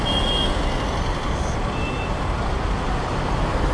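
Steady rumble of road traffic, with two short faint high beeps about a second and a half apart.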